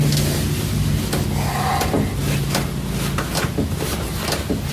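Microfiber cloth wiping and buffing a glass panel: soft rubbing with a scattered run of small clicks and knocks, and a brief squeak about two seconds in.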